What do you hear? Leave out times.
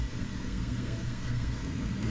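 Steady low rumble of room background noise, with a few faint clicks scattered through it.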